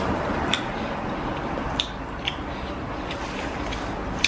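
A person eating by hand: chewing and mouth sounds, with a handful of short sharp clicks over a steady hiss.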